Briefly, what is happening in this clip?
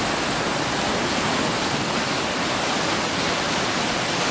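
Flood-swollen river rushing over a weir and churning below it: a steady, loud rush of white water.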